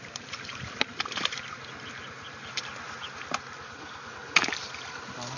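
Gloved hands groping and splashing in shallow mud and water, with a few short sharp splashes and squelches. A steady buzz runs behind them.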